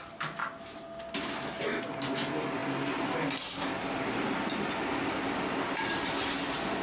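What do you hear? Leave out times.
Iron pieces and smithing tools clinking and knocking at a blacksmith's coal forge and anvil.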